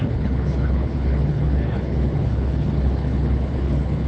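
Steady low drone inside the cabin of a P-8A Poseidon patrol jet in flight: engine and airflow noise heard through the fuselage, constant and unbroken.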